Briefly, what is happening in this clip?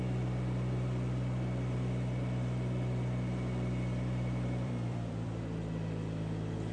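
Compact loader's engine running steadily under load while its rubber scraper blade pushes manure along a barn alley, with a thin steady whine above the engine note. The engine note shifts a few times.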